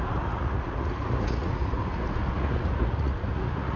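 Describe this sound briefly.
Steady freeway traffic running alongside, heard over a low wind rumble on the microphone of a bicycle moving at about 20 mph.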